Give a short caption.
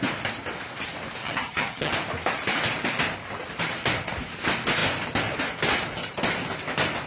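Hailstorm: hailstones pelting down hard, a dense, unbroken clatter of many sharp impacts on hard surfaces.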